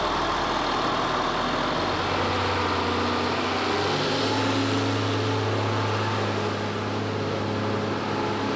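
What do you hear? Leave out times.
Case IH 9350 Steiger tractor's diesel engine running.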